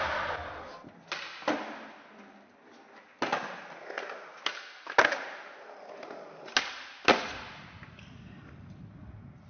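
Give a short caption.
Skateboard wheels rolling on smooth concrete, broken by a series of sharp clacks as the board pops, lands and hits ledges.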